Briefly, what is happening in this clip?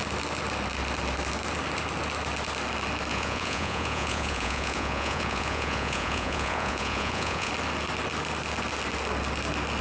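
Electric arc welding on a vertical joint: the arc crackles and sizzles steadily without a break, with a low hum underneath.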